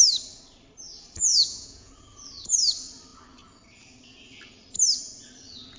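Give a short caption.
Female white-eye (pleci) calling.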